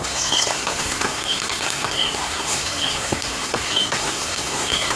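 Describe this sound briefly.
Forest ambience with birds calling.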